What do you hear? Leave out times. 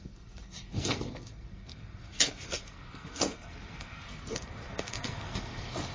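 Steel shovel digging into soil.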